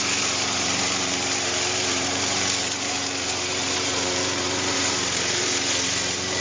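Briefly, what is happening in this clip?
Lawn mower running steadily at a constant speed, with a steady hum under the noise of the blade and engine.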